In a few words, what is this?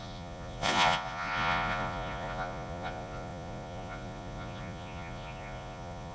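turkey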